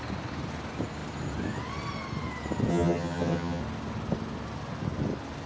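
Highway traffic noise with a single siren wail that rises and then falls about two seconds in, and a few short thumps.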